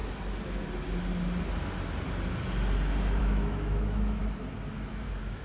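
Low rumble and hiss of background road traffic, swelling loudest about two and a half to three and a half seconds in, as a vehicle passes.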